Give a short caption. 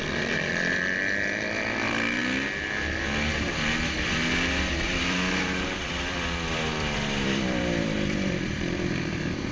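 Supermoto motorcycles racing, their single-cylinder engines revving up and falling away again and again as the riders shift, brake and accelerate through the corners.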